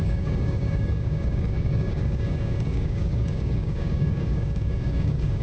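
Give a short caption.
Embraer E190 takeoff roll heard from inside the cabin.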